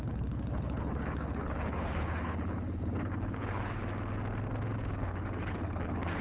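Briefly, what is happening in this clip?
Chopper motorcycle engine running steadily at cruising speed, with wind rushing over the microphone.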